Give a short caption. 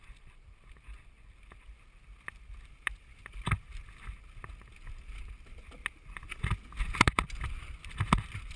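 Mountain bike clattering and rattling as it rides fast downhill over a rough, rocky dirt trail, with rapid knocks from the frame and drivetrain.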